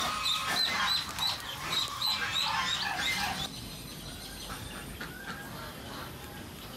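Animal chirping: short high chirps repeating about three times a second, with a few lower sliding calls. The chirps stop abruptly about three and a half seconds in, leaving only a faint, steady rural background.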